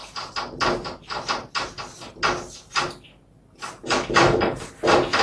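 Dry-erase marker writing on a whiteboard: a rapid run of short strokes as the letters are written, with a brief pause a little past the middle.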